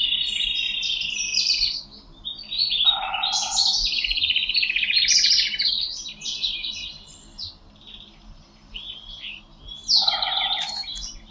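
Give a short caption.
Songbirds singing in a forest.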